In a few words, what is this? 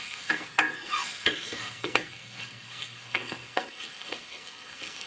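stirring pan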